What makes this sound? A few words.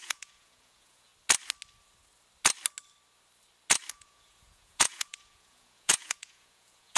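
airsoft rifle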